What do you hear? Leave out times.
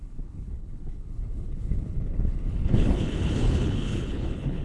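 Airflow of a paraglider in flight buffeting the action camera's microphone: a steady low wind rumble.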